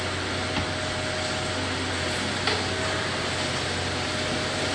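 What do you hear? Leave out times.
Hitachi 670 LCH demolition excavator running steadily: a low diesel engine drone with a wavering hydraulic whine.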